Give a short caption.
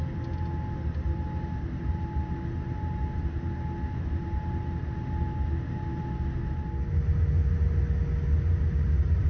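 Cabin noise of a Boeing 787-9 airliner taxiing.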